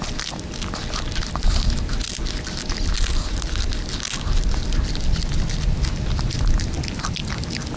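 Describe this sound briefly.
Small mixed-breed dog biting and chewing a freeze-dried pond smelt treat held up to the microphone.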